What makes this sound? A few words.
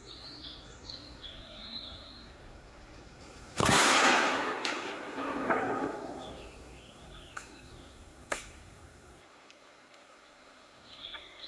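rifle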